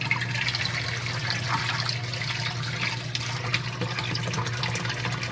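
Air from an aerator line bubbling and splashing steadily in a shallow tank of koi, over a steady low hum.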